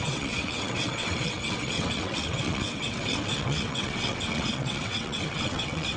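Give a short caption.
Slitting saw on a belt-driven horizontal milling machine cutting metal: a steady high-pitched ringing squeal of the teeth over the clatter of the mill and its line-shaft belting.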